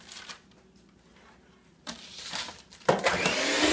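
Electric hand mixer switched on about three seconds in and running steadily, its beaters working flour and cake mix into the butter-sugar dough in a stainless steel bowl, its pitch rising slightly as it runs.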